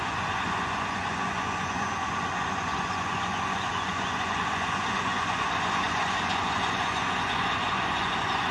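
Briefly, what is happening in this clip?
Narrow-gauge diesel locomotive's engine running steadily, slowly growing louder as it hauls a train of hopper wagons toward the listener at low speed.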